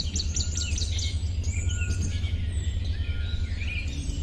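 Wild birds chirping outdoors over a steady low rumble, opening with a rapid, evenly spaced run of chirps and then scattered calls. A brief low thud comes near the end.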